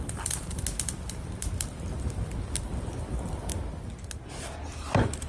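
Wood fire crackling in a clay-brick stove, with scattered sharp pops and one loud thump a little after five seconds in.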